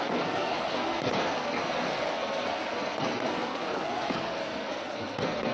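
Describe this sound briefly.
Fireworks going off in a stadium over the steady noise of a large crowd.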